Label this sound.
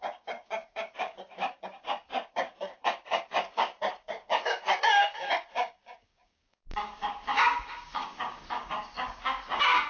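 chicken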